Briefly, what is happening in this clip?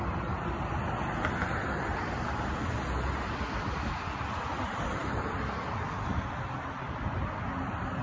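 Steady multi-lane highway traffic: a continuous rush of tyres and engines from passing cars and trucks.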